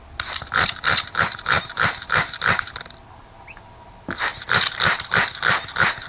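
Trigger spray bottle squirted rapidly, about four quick squirts a second, in two runs of several squirts with a short pause between, misting a young quail.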